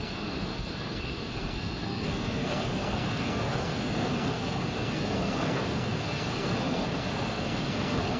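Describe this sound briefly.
Fighter jet engines running on the ground.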